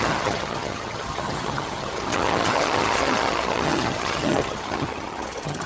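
Sea water rushing past a sailboat under way, mixed with wind noise; the rush swells twice, a few seconds apart.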